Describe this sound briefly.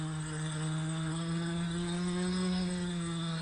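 Custom-built quadcopter's electric motors and propellers buzzing loudly, heard from the camera on its own frame.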